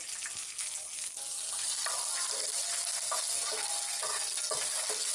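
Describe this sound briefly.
Hot oil sizzling as whole green karonda (karamda) berries are tipped into a non-stick frying pan with mustard and cumin seeds and stirred with a wooden spatula, with scattered crackles and pops.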